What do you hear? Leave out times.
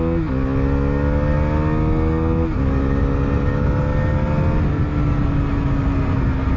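Husqvarna Vitpilen 250's single-cylinder KTM-derived engine at full throttle through an aftermarket underbelly exhaust, revving up hard through the gears.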